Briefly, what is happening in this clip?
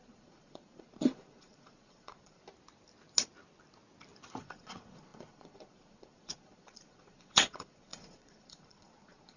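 Close-miked crunching of brittle baked clay being bitten and chewed, heard as scattered sharp crackles and clicks.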